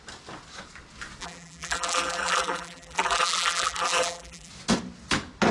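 Steel trowel scraping wet stucco patching mix on a hawk: two long rasping scrapes, followed by a few sharp knocks near the end.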